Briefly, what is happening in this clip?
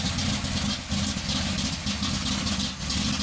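1959 Jaguar race car's engine running at a steady idle, a loud low rumble with some rattle.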